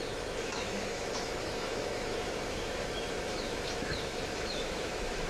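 Steady ambient hiss with faint, short bird-like chirps scattered through it and a few light clicks.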